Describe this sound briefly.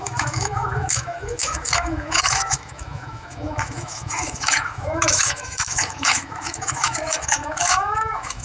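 Thin bamboo sticks clicking and knocking against one another as a small stick cage is handled and put together, in irregular clusters of sharp clicks.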